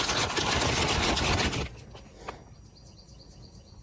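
Clear plastic zip-top bag crinkling and rustling as it is handled and a paper sheet is drawn out, for about two seconds. Then faint bird chirps.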